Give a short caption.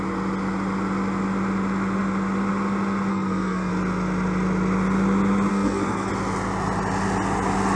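Deutz-Fahr tractor engine running steadily while pulling a Krone mower through a field of alfalfa, getting gradually louder as it comes closer.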